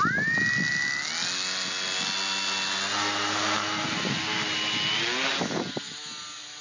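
Electric motor and propeller of an RC motor glider running up to full throttle on takeoff: a whine that rises in two quick steps and holds high, with a rush of propeller air beneath it, then cuts off about five and a half seconds in.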